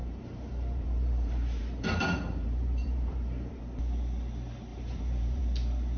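A low kitchen hum that swells and fades every couple of seconds, under a faint hiss from shrimp and vegetables cooking in pans on a lit gas stove. One ringing metal clink of cookware about two seconds in.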